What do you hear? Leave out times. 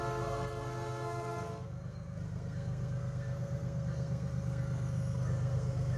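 Diesel freight locomotive approaching with its engine running steadily.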